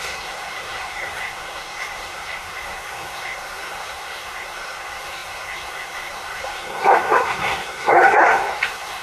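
A dog barking in two quick bouts of a few barks each, starting about seven seconds in, over quiet rural background with faint chirps.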